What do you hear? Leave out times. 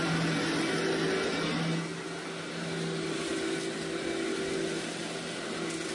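Vacuum cleaner running steadily over a heavily soiled carpet.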